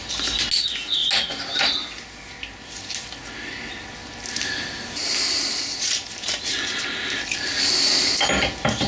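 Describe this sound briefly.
Metal clinks and knocks as a Boxford lathe drive shaft with its cone pulley and bearing carrier is handled and shifted in a bench vise.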